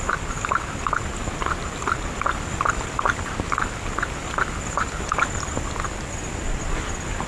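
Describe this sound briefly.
Puma lapping water from a small pond.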